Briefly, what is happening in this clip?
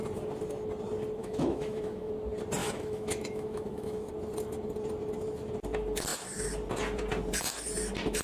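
Steel brake discs and bike parts clinking, knocking and scraping against a steel welding table as they are positioned, over a steady hum.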